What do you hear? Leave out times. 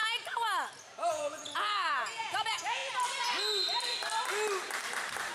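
Basketball game sounds echoing in a gym: a ball bouncing on the hardwood court, sneakers squeaking, and players and spectators calling out.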